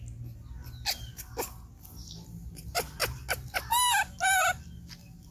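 A few sharp, clicky chirps, then two short high-pitched animal calls about half a second apart, each a clear tone that rises and falls.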